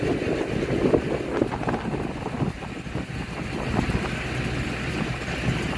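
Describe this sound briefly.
Wind buffeting the microphone over a steady low mechanical hum.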